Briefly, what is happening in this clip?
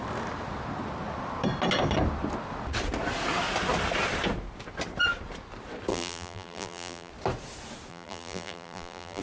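Knocks, clicks and rustling as things are moved and handled inside a camper van.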